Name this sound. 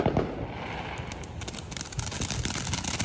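firework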